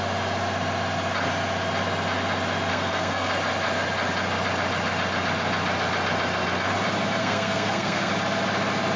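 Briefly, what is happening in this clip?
Crane's engine running steadily as it works the hoist.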